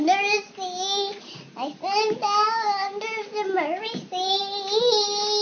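A young girl singing in a high voice, in short phrases with sustained notes, holding one long note through the last second or so.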